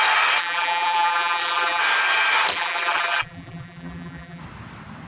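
A bow shot: the sharp crack of the string's release and, about half a second later, the smack of the arrow striking the target. Both sound over a steady rushing drone that cuts off abruptly just after, leaving it much quieter.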